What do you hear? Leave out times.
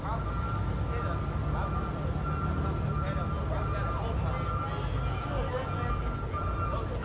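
Busy city street ambience: crowd chatter over a steady traffic rumble.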